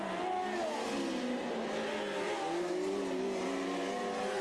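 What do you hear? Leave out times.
Several dirt-track race car engines running hard around the oval, their pitch rising and falling over one another as the cars accelerate down the straights and back off for the turns. The sound is loud and unbroken throughout.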